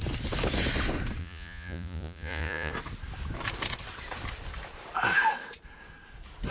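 Wind buffeting the camera's microphone, mixed with rubbing and scraping as clothing brushes over the camera during a chimney climb. A short high-pitched sound comes a little past halfway.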